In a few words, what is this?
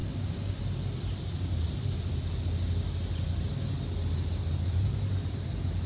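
insects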